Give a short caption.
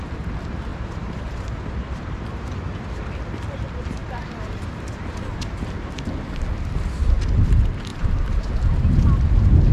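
Outdoor waterfront ambience heard while walking: steady wind noise on the microphone.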